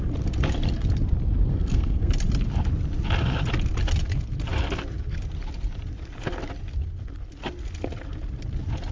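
Mountain bike riding over rough trail: a steady low rumble of wind and ground on the camera microphone, with loose metallic rattling and clicking from the bike's chain and parts. The rumble eases in the last second or so.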